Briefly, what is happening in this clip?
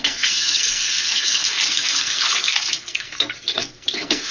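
Bathroom sink tap running, water splashing steadily into the basin while a dog paws at the lever handle; the flow drops out briefly a few times.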